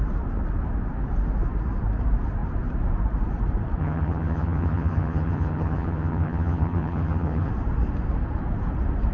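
Steady outdoor ambience with a strong low rumble and no single event standing out.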